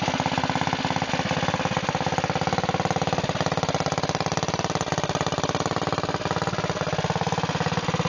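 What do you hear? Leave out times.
Predator 212cc single-cylinder OHV four-stroke engine, built as a mild race engine with a bigger cam, heavier valve springs and a ported head, running steadily through an open chrome header pipe.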